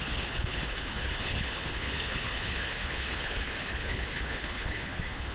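Steady rush of sea surf breaking on rocks, with wind rumbling on the microphone.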